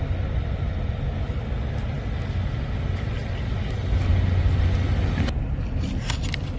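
A low, steady rumble, with a few short crunching clicks from an orange tabby cat chewing dry kibble, mostly about five and a half to six and a half seconds in.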